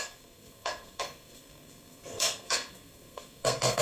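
Spatula tapping and scraping in a non-stick cooking pot while spreading chopped tomatoes, a series of short knocks, the loudest two about two and a half seconds in and three in quick succession near the end.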